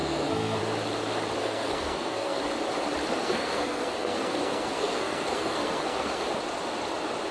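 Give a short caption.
Mountain stream running over a stony bed: a steady rush of water.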